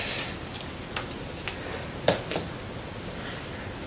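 Small scissors snipping frizzy ends off a curly wig's hair: a few quiet, sharp snips about half a second apart.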